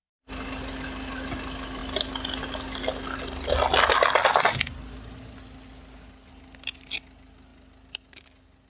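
A car tyre rolling slowly over a row of upside-down aluminium foil cups, crushing them flat with a crackling crunch that is loudest for about a second around the middle, over the low hum of the car's engine. A few light clicks follow near the end.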